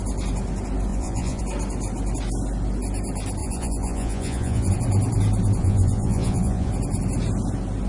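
Coloured pencil rubbing on drawing paper as a small area is shaded in, over a steady low hum.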